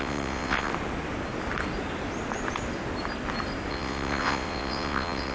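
Wind rushing steadily through the forest, with small birds chirping high, thin notes in short repeated runs. Footsteps on a leaf-strewn forest path give irregular dry crackles and clicks of leaves and small sticks underfoot.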